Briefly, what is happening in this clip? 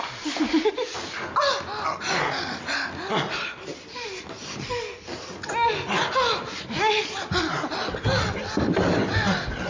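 A man and a woman breathing heavily and kissing.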